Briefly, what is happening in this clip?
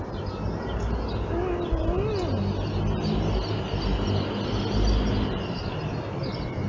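Small birds chirping on and off over a low, steady outdoor rumble.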